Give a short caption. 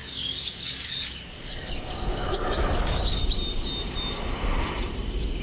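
Birds chirping in a quick repeating chatter.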